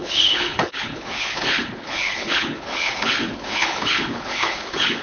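Foot pump inflating an inflatable boat's side tube through a hose: a rhythmic rush of air about two and a half strokes a second, some strokes carrying a faint whistle. A sharp click about a second in.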